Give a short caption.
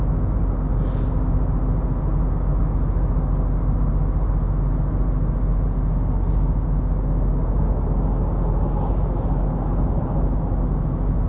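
Heavy truck's diesel engine idling steadily, an even low hum, with a couple of faint clicks.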